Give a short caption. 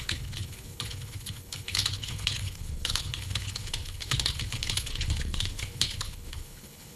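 Fast typing on a computer keyboard.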